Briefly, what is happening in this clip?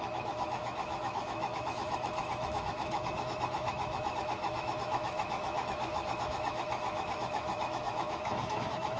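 Supermarine Spitfire Mk XIV's starting system running before its Rolls-Royce Griffon V12 engine start: a steady, fast-pulsing mechanical whine.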